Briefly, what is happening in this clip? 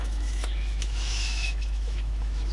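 Gloved hands pressing and wrapping a self-adhesive foam strip around the edges of a new aluminium heater matrix: scattered rustling, crinkling and light clicks.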